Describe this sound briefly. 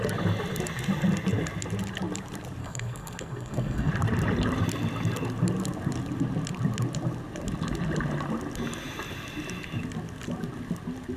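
A scuba diver breathing underwater through a regulator: exhaled bubbles rumble out in several long bursts, with scattered sharp clicks throughout.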